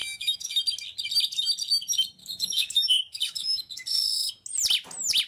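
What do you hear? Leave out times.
Brown-backed solitaire singing: a long, fast run of jumbled high notes.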